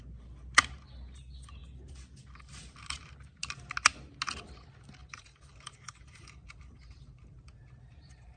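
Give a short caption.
Scattered clicks, taps and small rattles of wires and plastic plug connectors being handled and pulled loose from a hoverboard's mud-caked circuit board, over a low steady hum.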